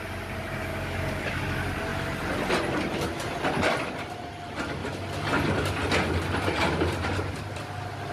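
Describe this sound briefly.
Backhoe loader's diesel engine idling with a steady low hum.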